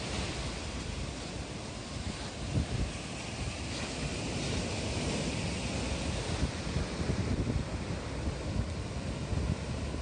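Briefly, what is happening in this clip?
Heavy typhoon surf: waves breaking and white water washing up the shore, a continuous rushing noise. Wind buffets the microphone in gusts.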